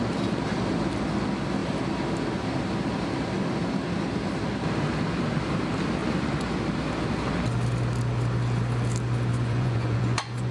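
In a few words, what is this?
utensils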